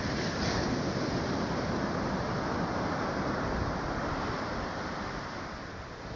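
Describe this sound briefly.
Ocean surf breaking on a beach: a continuous rushing wash that rises and falls as the waves come in.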